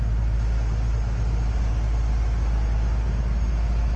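Steady low rumble of a car ferry's engines heard from its enclosed car deck, with a faint hum above it.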